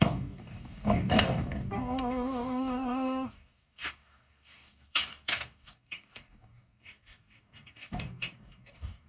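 A loud scuffing clatter, then a held whine that wavers in pitch for about a second and a half. After it comes a string of light metallic clicks as lug nuts are turned onto the wheel studs by hand.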